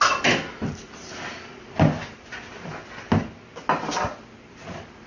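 A tablespoon scooping thick muffin batter, knocking and scraping against the mixing bowl and muffin pan: a string of irregular sharp knocks with short scrapes between them.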